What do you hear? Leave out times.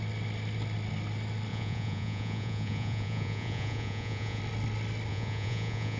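An 8-horsepower outboard motor pushing a dinghy along at a steady speed, a constant low drone that holds the same pitch throughout.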